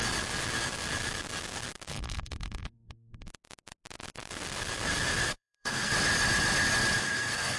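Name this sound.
clock ticking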